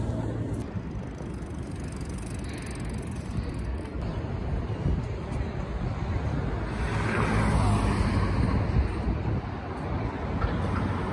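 City street traffic: a steady wash of cars going by, with one vehicle passing closer and louder about two-thirds of the way through.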